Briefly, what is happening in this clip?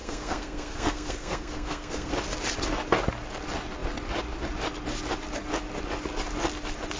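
Shaved ice being chewed close to the microphone: a dense, continuous stream of crisp crunches, with a faint steady hum underneath.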